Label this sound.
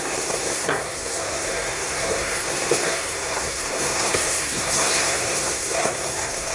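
sizzling caramel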